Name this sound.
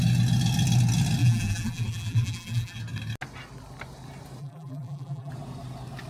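vehicle engine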